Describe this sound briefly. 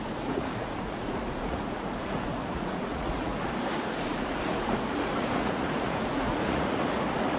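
River rapid's white water rushing around a canoe, growing steadily louder as the canoe runs down into the rapid's waves.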